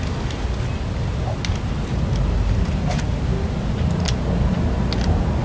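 Crumpled aluminium foil crinkling and snapping under the fingers as a foil form is handled, giving a handful of sharp irregular ticks over a steady low background rumble.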